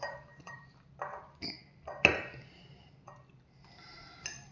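Glass mason jars and clear plastic tubing being handled: a few light knocks and clinks, with one sharper glassy clink a little over two seconds in.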